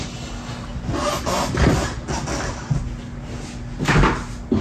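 Handling noises: two short spells of rustling and light knocking as supplies are fetched and handled, with a drawer- or cupboard-like open-or-close sound among them.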